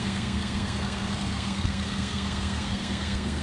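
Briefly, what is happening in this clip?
Steady mechanical hum with a constant low tone and rumble under the even background noise of a busy exhibition hall.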